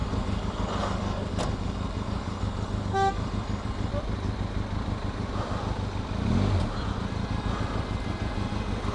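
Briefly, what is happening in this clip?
Benelli TRK 502X's 500 cc parallel-twin engine idling steadily in stopped traffic.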